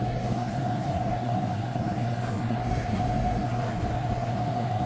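Steady room hum with a constant high-pitched whine over it, no distinct events: room tone.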